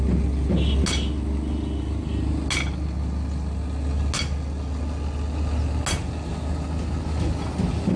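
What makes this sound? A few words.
hammer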